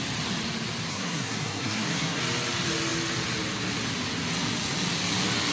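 Several demolition derby cars' engines running at once, a loud steady rumble with no single crash standing out.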